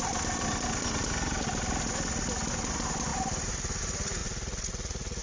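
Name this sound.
motorcycle engine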